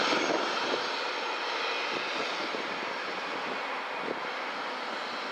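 Boeing 787-8 Dreamliner's twin jet engines at takeoff thrust as the airliner climbs away after lift-off, a steady rush of jet noise that slowly fades as it recedes.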